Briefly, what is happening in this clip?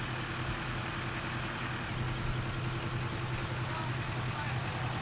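Large emergency-vehicle engine idling with a steady low drone, under indistinct voices.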